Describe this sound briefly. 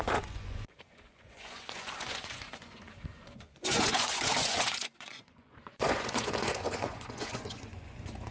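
A car tyre rolling over and crushing objects on pavement, including an aluminium drink can, heard as several separate bursts of crunching and crackling.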